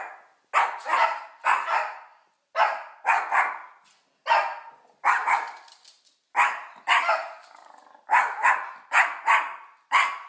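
Small terrier barking repeatedly in short, sharp barks, about one to two half a second in uneven runs.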